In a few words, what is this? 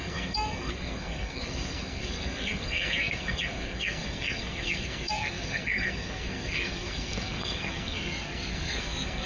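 bird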